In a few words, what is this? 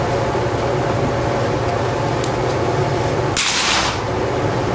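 rifle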